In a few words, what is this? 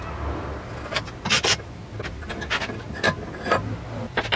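power tool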